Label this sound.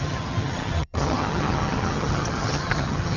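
traffic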